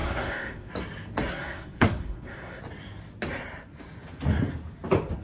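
Handling noise from a phone camera being picked up and moved around: a handful of irregular short knocks and rustles in a small room.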